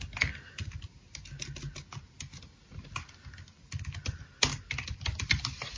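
Typing on a computer keyboard: uneven single keystrokes with short pauses between them, a few of them louder, as a line of code is entered.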